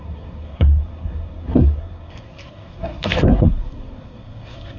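Heavy timber floor joists knocking and thudding onto the wooden sills as they are set into place. One knock comes about half a second in, a sharper one about one and a half seconds in, and a louder quick cluster of knocks past the middle.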